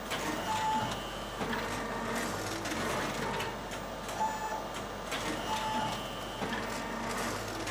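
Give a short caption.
Automatic robotic book scanner at work, its arm lowering the scanning head onto the book and turning pages with suction and an air blower. Motor whirring and mechanical clicks.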